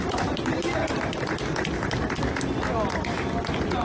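Spectators clapping irregularly, several sharp claps a second, with one louder crack about a second in, over faint crowd voices.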